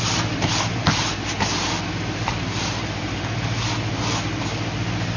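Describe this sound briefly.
Soft rustling and brushing as stuffed fabric pot holders are handled and patted on a tabletop.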